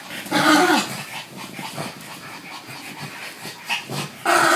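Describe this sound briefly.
A French bulldog and a Maltese play-wrestling.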